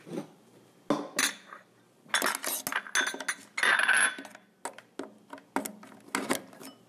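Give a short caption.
Plastic clicking, knocking and clattering as a personal blender is assembled: the blade lid screwed onto the filled cup and the cup fitted onto the motor base.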